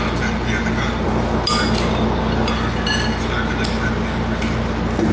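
A spoon clinking against a glass soup bowl: two sharp clinks with a short ring, the louder one nearly one and a half seconds in, and a few lighter taps. A couple of dull knocks near the end.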